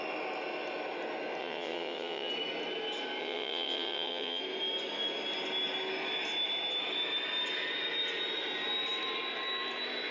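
O scale model train running along its track: a steady rolling rumble with a thin whine that slowly rises in pitch, and faint repeated clicks from the wheels over the rails.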